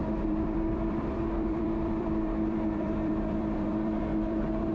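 Kawasaki jet ski's engine running steadily at cruising speed, holding one pitch, under a heavy rush of wind and water.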